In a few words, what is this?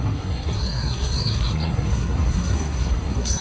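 bird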